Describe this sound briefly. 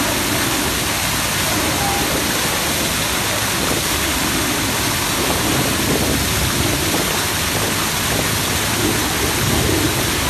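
Steady rushing and splashing of the Grand Cascade fountains: many water jets, among them the tall Samson fountain jet, falling back into the basin and pouring down the cascade steps.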